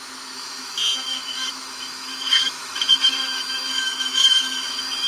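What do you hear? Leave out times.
Handheld corded rotary tool running at high speed with a steady high whine.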